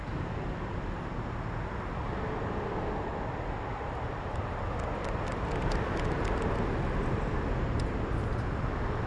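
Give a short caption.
Steady road traffic from a busy highway, passing vehicles' tyre and engine noise swelling and easing in turn.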